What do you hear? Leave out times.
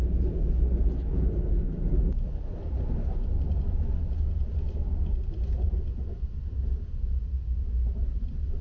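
Running noise heard inside the carriage of an ITX-MAUM electric multiple-unit train at speed: a steady low rumble with scattered short clicks from the wheels on the track.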